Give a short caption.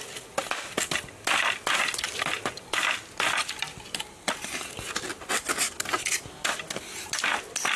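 Machete chopping and whittling bamboo: a long run of sharp cracks and knocks at an uneven pace, with stretches of dry crackling between the strokes.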